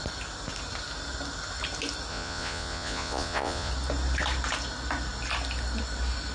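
Palm-oil soup being stirred by hand in a stainless steel pot: faint liquid sloshing with scattered light clicks and knocks of the spoon against the pot. The stirring works in the added garri so it does not form lumps.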